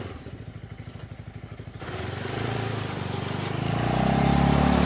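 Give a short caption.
An engine running under way, with a pulsing note that swells and eases off.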